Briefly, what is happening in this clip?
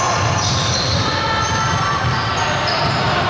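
Indoor basketball game in play: the ball bouncing on the court and sneakers squeaking on the floor, over a steady din of game noise.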